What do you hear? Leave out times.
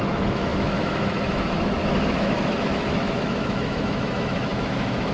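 Deutz-Fahr Agrotron 6155's six-cylinder diesel engine idling steadily.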